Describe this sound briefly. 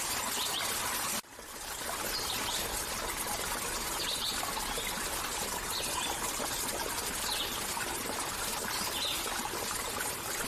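Steady running water, like a trickling stream.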